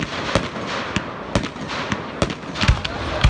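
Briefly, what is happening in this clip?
Aerial fireworks shells bursting in quick, irregular succession: a dozen or so sharp bangs over a steady crackle.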